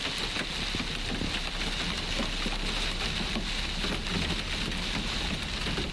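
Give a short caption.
Hail drumming on a car's roof and windscreen, a dense clatter of countless small impacts heard from inside the car.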